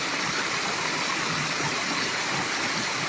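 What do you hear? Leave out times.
Shallow stream running steadily over rock.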